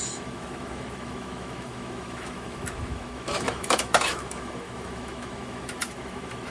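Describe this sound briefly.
Network patch cables handled at a server rack.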